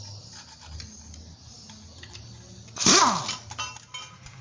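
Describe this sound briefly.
Metal tools clinking against parts under a car, a few scattered clicks over a low hum.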